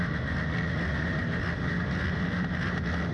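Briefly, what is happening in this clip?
Several four-wheeler (ATV) engines idling steadily together.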